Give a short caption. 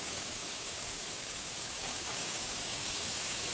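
Steady sizzling hiss of dried fish (shutki), onions and green chilies frying in oil in a pan, as ground spices are fried in with them.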